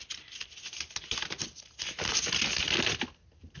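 Rustling and crinkling of clothes being handled, in a run of short strokes that is loudest about two seconds in.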